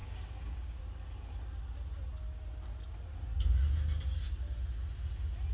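Low rumble of a vehicle heard from inside its cabin, growing louder about three seconds in and again near the end.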